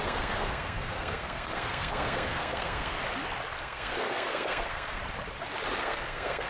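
Small waves lapping on a reservoir, a steady wash that swells and eases every couple of seconds, with low wind rumble on the microphone.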